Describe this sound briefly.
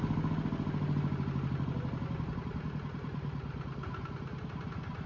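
Small Kubota single-cylinder diesel engine running.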